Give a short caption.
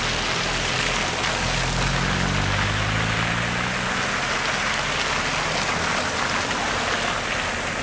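Traffic on a slushy, snow-covered street: a steady engine hum throughout.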